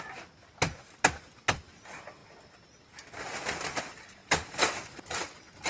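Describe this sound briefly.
Dry forest litter rustling, with sharp snaps and knocks in two short clusters, as brush is cleared by hand and a woven bamboo trap is handled on the ground. A faint high insect drone runs underneath.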